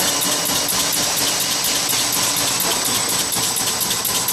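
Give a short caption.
Hot pin perforating unit running.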